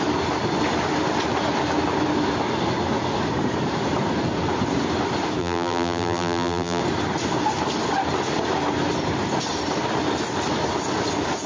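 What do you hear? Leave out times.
Freight train with an electric locomotive passing close by.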